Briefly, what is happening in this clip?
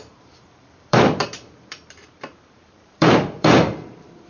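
Hammer blows driving a new wheel-bearing race into a 1985 Chevy K10 front hub.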